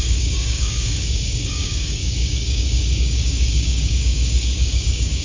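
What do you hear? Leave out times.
Steady outdoor ambience: a low rumble under a constant high hiss.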